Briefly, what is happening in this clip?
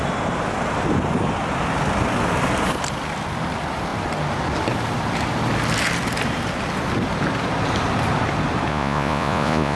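Steady street traffic: car and auto-rickshaw engines running and driving past on a busy city road.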